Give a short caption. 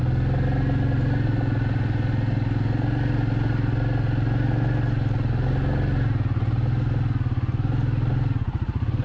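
Royal Enfield Meteor 350's single-cylinder engine and exhaust running steadily while riding, with small rises and falls in engine pitch as the throttle changes.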